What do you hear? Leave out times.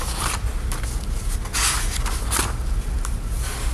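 Thick parchment-style pages of a large hardbound book being turned by hand, one after another. Each turn is a papery swish and rustle, with a few sharper flicks.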